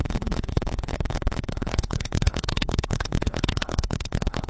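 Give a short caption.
Loud, continuous crackling distortion from a garbled audio feed, in which no words can be made out.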